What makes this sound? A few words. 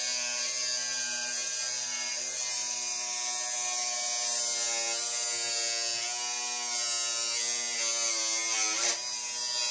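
power tool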